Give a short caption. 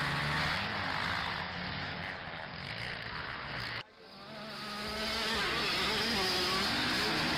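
Motocross dirt bikes racing on a track, engines revving up and falling off over and over as they climb, jump and pass.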